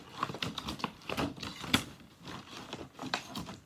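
Clear plastic case being handled and fitted over, giving a string of light clicks and taps, the sharpest about two seconds in.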